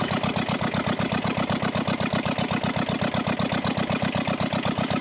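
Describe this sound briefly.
Kubota two-cylinder diesel engine idling steadily with a fast, even firing beat, its valve tappet clearances freshly set in a tune-up.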